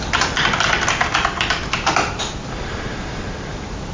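Typing on a computer keyboard: a quick run of about a dozen keystrokes over roughly two seconds, as a password is entered, then the keys stop.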